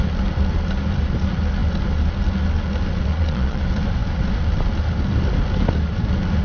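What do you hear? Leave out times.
Wind buffeting a bike-mounted action camera's microphone while cycling on a paved trail: a loud, steady low rumble.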